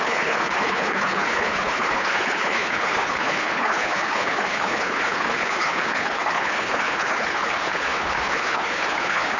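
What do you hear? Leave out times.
Sustained applause from a concert audience, many hands clapping at a steady, even level.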